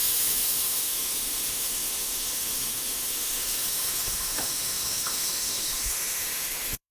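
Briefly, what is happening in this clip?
Dry fish frying in oil in a pan, a steady sizzle.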